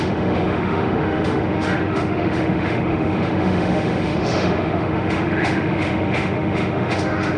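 Corded electric hair clipper running with a steady buzz as it is worked through a man's hair, with occasional short clicks.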